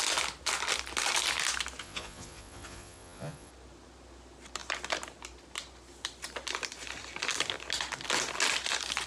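Plastic snack packaging crinkling as it is handled and opened: a flurry of crackling, a quieter spell of a few seconds, then more crinkling that is loudest near the end.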